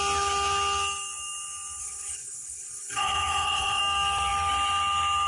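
AccTek AKM9012 CNC router spindle running at speed while its bit cuts a circle into a laminated board: a loud, steady, high whine of several held tones over a hiss. About two seconds in, the upper tones drop out for under a second, then come back.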